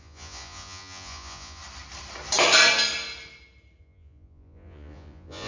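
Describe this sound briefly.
Metal scraping and clanking as a spanner works the gearbox bell-housing bolts on a Land Rover Series 2A engine.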